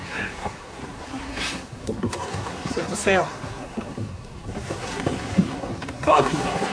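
TV drama soundtrack of a Viking longship out at sea: a steady rush of wind and water, with brief voices about three and a half and six and a half seconds in.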